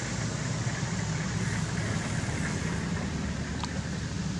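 A motor running with a steady low hum, with a faint click about three and a half seconds in.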